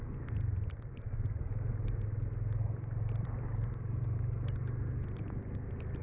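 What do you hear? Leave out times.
Motorcycle engine running steadily at low road speed, with many sharp clicks and knocks from gravel and the bike jolting over a rough, wet stony track.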